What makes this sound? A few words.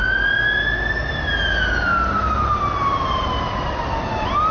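siren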